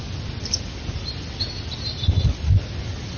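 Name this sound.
bird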